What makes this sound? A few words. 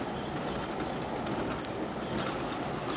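car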